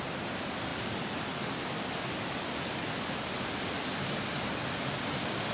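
Smoo Cave's waterfall, a burn plunging into the limestone cave: a steady rush of falling water.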